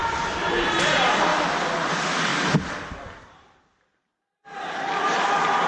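Ice hockey rink game noise: voices of players and spectators over skating and stick noise, with a sharp knock about two and a half seconds in. The sound fades out about three and a half seconds in and cuts back in shortly before the end.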